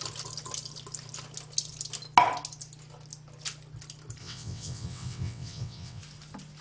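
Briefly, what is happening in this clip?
Liquid from canned diced tomatoes and green chilies pouring through a plastic colander and splashing into a stainless steel sink.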